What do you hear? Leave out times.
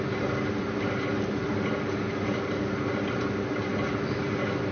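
A steady machine hum with a few fixed tones over a background hiss, unchanging throughout.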